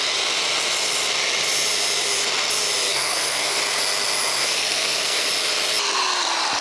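Angle grinder with a flap disc grinding down the weld bead on a cast iron exhaust manifold, a steady abrasive grinding noise. About six seconds in the grinder comes off the metal and keeps spinning, and the sound gets a little quieter.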